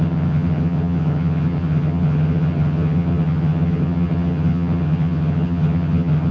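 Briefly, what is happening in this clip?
Vertical milling machine running with a steady, unchanging hum while the table is positioned over the cylinder head.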